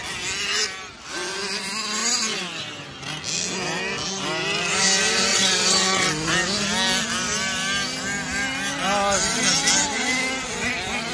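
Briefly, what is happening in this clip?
Small two-stroke gasoline engine of a 1/5-scale RC off-road car revving up and down again and again as it is driven hard.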